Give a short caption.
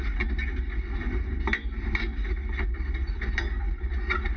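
4x4 driving slowly over rough dirt, heard from inside the cab: a steady low engine and road rumble with frequent short rattles and knocks from the body and interior as it rides over bumps.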